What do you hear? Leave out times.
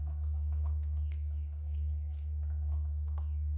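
Scattered small clicks and taps as a young macaque handles and mouths a hard plastic toy banana, over a steady low hum.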